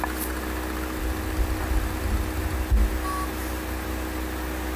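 Steady low electrical-sounding room hum, with a soft thump about three seconds in followed by a short, faint high beep.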